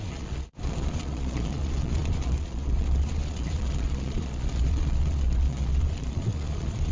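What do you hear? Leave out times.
Car driving on a wet road in the rain, heard from inside the cabin: a steady low rumble of engine and tyres with a hiss of water and rain.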